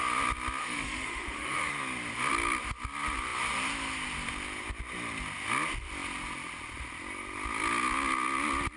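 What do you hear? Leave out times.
Motocross motorcycle engine heard from on the bike, revving up and falling back again and again through the gears at racing speed, with knocks and rattles from the bumpy dirt track.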